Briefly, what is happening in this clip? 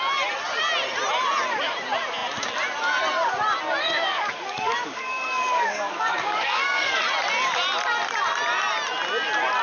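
Many overlapping voices of players and spectators calling and talking at a distance, a continuous babble with no clear words.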